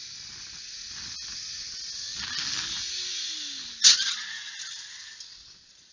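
A car driving, its road noise slowly rising, then one sharp knock about four seconds in that fits a low-speed collision with a car cutting across close in front.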